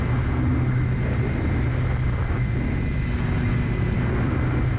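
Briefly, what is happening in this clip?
RC FT Spitfire foamboard plane in flight, heard from a camera inside the fuselage: the electric motor and propeller run steadily, with a strong low drone and a thin high whine that drifts a little in pitch as the throttle changes, over constant rushing airflow.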